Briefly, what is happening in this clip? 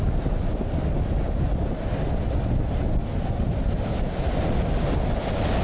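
Sea surf breaking and washing up the shore close by, with wind buffeting the microphone as a heavy low rumble.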